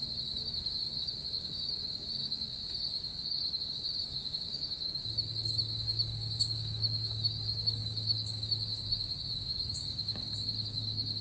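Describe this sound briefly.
Steady chorus of insects, a continuous high-pitched trill.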